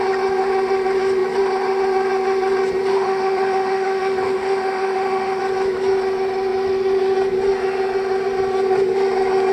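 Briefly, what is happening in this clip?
KitchenAid bowl-lift stand mixer running on its slowest speed, its motor giving a steady whine as the flat beater works eggs into the dry ingredients.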